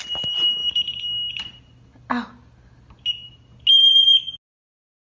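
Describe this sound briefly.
House security alarm sounding a steady, shrill high-pitched tone, set off because the alarm was armed when the house was entered.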